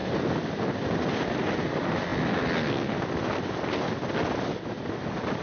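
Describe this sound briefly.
Wind rushing over the microphone of a moving Suzuki motorcycle, with its engine running underneath at steady cruising speed.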